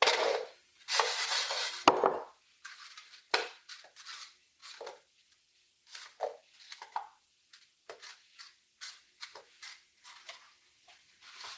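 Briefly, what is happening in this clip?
Kitchen clatter as cubes of butternut squash are tipped from a glass bowl onto a metal sheet pan.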